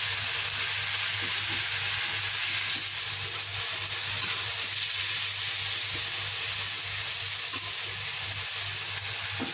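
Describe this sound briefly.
Chopped ubi leaves sizzling as they stir-fry in hot oil in a metal wok, with a spatula stirring and scraping them through the pan. The sizzle is a steady hiss throughout.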